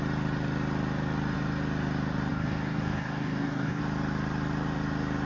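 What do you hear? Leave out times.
Motor of a steampunk roadster running steadily as the car rolls slowly, an even low hum with no revving.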